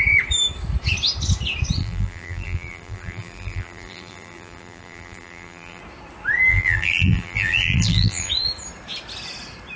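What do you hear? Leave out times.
A songbird singing in the pre-dawn dark.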